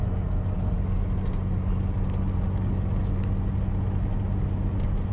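TVR Tuscan's straight-six engine running at a steady pace with road noise, heard from inside the cabin.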